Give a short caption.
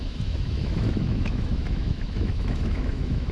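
Wind buffeting the microphone over the rumble of mountain bike tyres rolling fast on a dirt trail, with scattered sharp clicks and rattles from the bike as it hits bumps.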